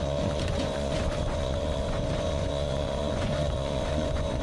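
Outboard motor of a small boat running steadily under way.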